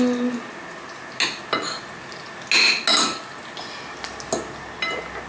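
Metal fork and spoon clinking and scraping against a ceramic plate while tossing pasta. There are several separate sharp clinks, the loudest two close together about two and a half seconds in, and fainter ones after.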